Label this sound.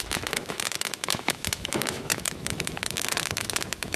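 fire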